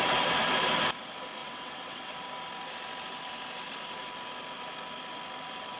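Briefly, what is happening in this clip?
Small OD grinder grinding the outside of a hardened steel bearing inner race, taking about two thousandths off to bring it toward finish size: a steady grinding hiss with a high, steady whine.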